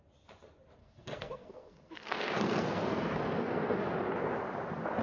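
A few faint knocks, then about two seconds in a loud, long rumbling boom like thunder that slowly fades.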